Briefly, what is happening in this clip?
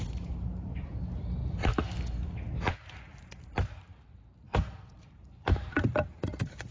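A stick of wood being split.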